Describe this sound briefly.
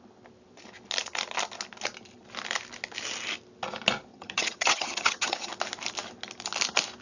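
Foil and plastic snack wrappers crinkling and tearing as they are handled and opened.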